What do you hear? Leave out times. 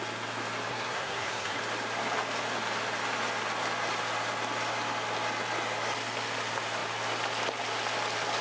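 Wet concrete sliding down a concrete mixer truck's chute with a loud, steady rushing noise.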